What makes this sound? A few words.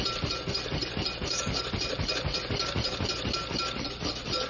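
whisk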